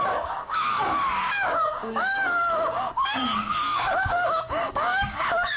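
Several people screaming loudly in high-pitched, overlapping shrieks that cut off abruptly at the very end.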